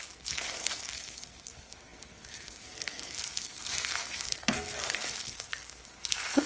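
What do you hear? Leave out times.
Tongs tossing stir-fried noodles and vegetables in an enameled cast-iron braiser: wet stirring with irregular clicks and knocks of the tongs against the pan.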